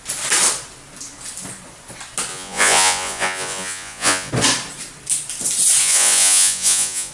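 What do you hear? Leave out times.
Hands tearing open an Upper Deck hockey card box and its foil packs: short, irregular bursts of tearing, crinkling wrapper and rustling card stock, with a few sharp clicks.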